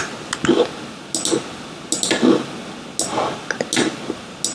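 Computer mouse and keyboard clicking: a string of short, irregular clicks, some in quick pairs.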